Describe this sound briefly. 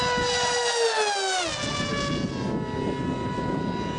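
Electric pusher RC jet with a Turnigy 3648-1450 brushless motor and propeller, whining at speed in two fly-bys.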